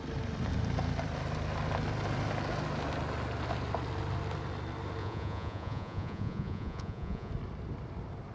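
A car passing close by on a gravel road: its engine running and its tyres on the loose gravel, loudest a second or two in, then slowly fading away.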